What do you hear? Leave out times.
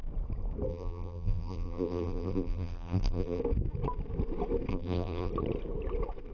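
Muffled rushing and gurgling of water around a submerged underwater camera as it is towed along on the fishing line, with scattered clicks and knocks against the housing.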